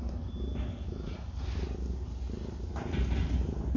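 Mother cat purring steadily while nursing her newborn kittens, a low continuous rumble, with a couple of soft rustles about two and three seconds in.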